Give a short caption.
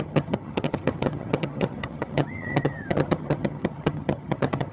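Aerial fireworks display.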